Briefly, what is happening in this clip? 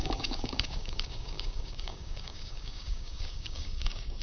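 Cat litter being scooped and sifted: a steady run of gritty scraping, rattling and small clicks.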